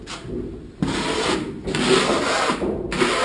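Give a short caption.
Plastering trowel scraping decorative plaster onto a wall in a run of about six long strokes, one after another with short gaps, as the final coat goes on.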